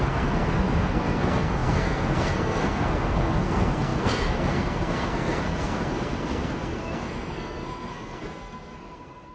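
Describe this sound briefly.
Bombardier R62A subway train running away along an elevated steel structure.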